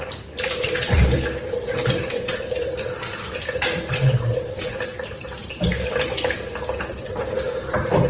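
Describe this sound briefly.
Bathroom tap running into a sink while water is splashed onto the face with the hands, rinsing off lather after a shave: a steady flow with irregular splashes over it.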